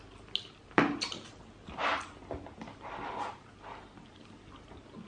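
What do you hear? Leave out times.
Close-miked wet eating sounds of roast chicken: chewing, lip smacks and sharp mouth clicks at irregular intervals, with a slurp as sauce is sucked off the fingers.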